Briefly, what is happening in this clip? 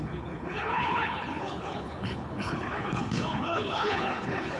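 Players' shouts and spectator voices carrying across an outdoor football pitch.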